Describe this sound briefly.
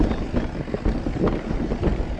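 Mountain bike riding over a rough, leaf-strewn trail: a steady clatter of tyres on the ground and the bike rattling over bumps, with wind buffeting the microphone.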